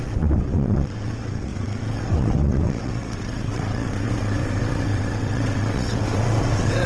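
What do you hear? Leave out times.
Yamaha ATV engine running under way on a trail ride.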